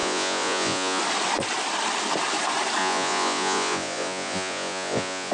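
Small rocky stream running over stones, a steady rush of water that drops away about three and a half seconds in. Scattered footsteps on the trail, with one sharper knock about one and a half seconds in.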